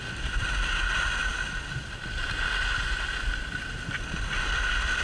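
Skis sliding over groomed snow, a steady hiss that swells and eases a few times, with wind rumbling on the microphone.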